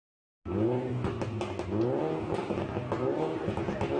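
A car engine revving up and down again and again, with scattered clicks, starting suddenly about half a second in.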